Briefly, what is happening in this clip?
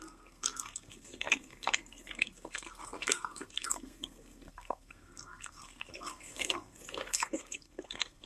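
Close-up eating sounds of a whole roast chicken being pulled apart by gloved hands: dense, irregular crackling of the skin and wet tearing of the meat, mixed with biting and chewing.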